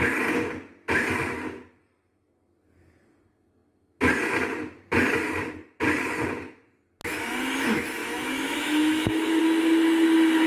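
Tefal Perfect Mix countertop blender pulsed in short bursts, chopping chunks of vegetables and aromatics in broth: a few pulses, a pause of about two seconds, then three more. It then runs steadily for about three and a half seconds, its motor pitch rising near the end as the mix turns to a smooth puree, and stops abruptly.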